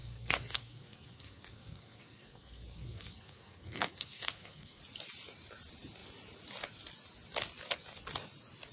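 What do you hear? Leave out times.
Rubik's cube being twisted by hand: faint, irregular clicks of its plastic layers turning, coming in small clusters.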